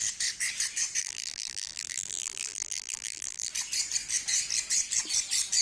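Baby budgerigar calling over and over in an even, high-pitched train of about five calls a second.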